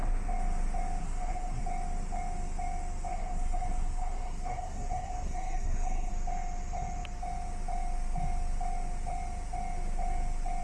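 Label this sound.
crossing bell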